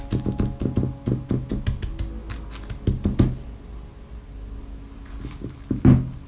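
Plastic cling film crinkling in a run of short crackles as a hand presses it down onto soft cream in a glass dish. About five and a half seconds in comes one sharp knock as the glass dish is gripped and moved on the table.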